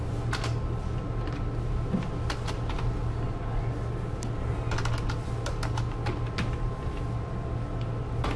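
Computer keyboard keystrokes, scattered single taps and a few quick runs of keys, over a steady background hum.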